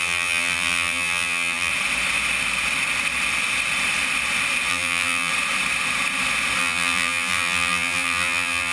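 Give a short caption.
Onboard sound of a radio-control sport jet's small turbine engine in flight: a steady high whine over rushing airflow noise.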